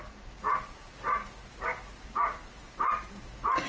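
A dog barking faintly in a steady, regular series, about seven short barks roughly every half second.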